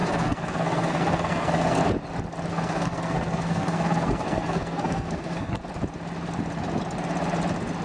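Sikorsky S-92 search-and-rescue helicopter hovering, its turbines and main rotor running with a steady low hum over a broad rushing noise.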